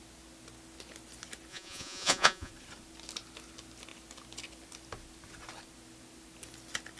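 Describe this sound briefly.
Optic basketball trading cards being flipped through and sorted by hand: irregular light clicks and snaps of stiff, glossy card stock.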